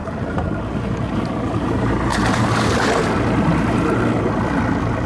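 Water sloshing and splashing against the side of a small boat, with wind on the microphone. There is a sharp knock about two seconds in, then a louder rush of splashing around the three-second mark.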